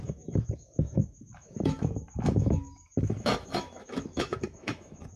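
Close handling noise: irregular clicks, knocks and rustles right at the microphone, as things are picked up and moved about.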